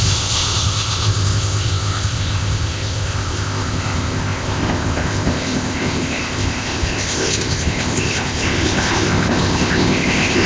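BNSF freight train rolling past with a steady low rumble, its wheels clicking over the rail joints. It grows louder over the last few seconds.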